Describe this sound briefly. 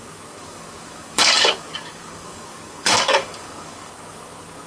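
Popcorn kernels popping one at a time inside a toy light-bulb-heated popcorn popper.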